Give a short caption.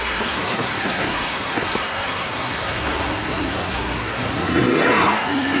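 Mercury 100 outboard motor running a speedboat at speed, under a heavy rush of wind and water from the wake.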